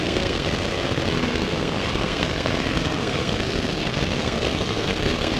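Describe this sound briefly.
Steady rush of airflow over a camera mounted under the wing of an Earthstar Thunder Gull JT2 ultralight in flight, with a faint steady engine tone underneath.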